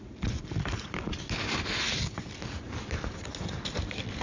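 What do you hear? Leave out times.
A 12-inch vinyl record being slid out of its inner sleeve and handled: the sleeve rustles and scrapes in several stretches, with scattered small clicks and taps.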